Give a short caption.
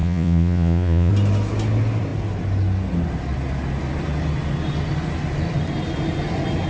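Steady rumble of road traffic and vehicle engines running nearby.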